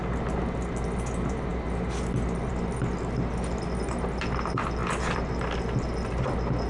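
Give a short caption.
Hard plastic dog puzzle toy clicking and clattering as a puppy noses and tugs at its sliding pieces: irregular sharp clicks and knocks.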